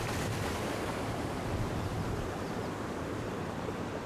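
Fast water rushing and churning as it pours through a rocky channel below a bridge, with some wind on the microphone. The steady rush thins out and eases a little in the second half.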